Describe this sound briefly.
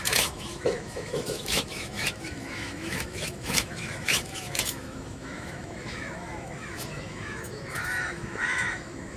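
Pomfret being cut on a bonti blade.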